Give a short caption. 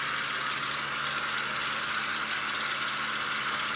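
P-51 Mustang's V-12 piston engine running at high power in flight, heard from the cockpit as a steady drone with propeller and air noise.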